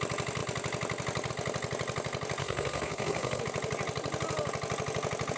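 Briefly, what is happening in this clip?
A small engine running steadily at idle, its even rapid pulse unchanging in speed or loudness.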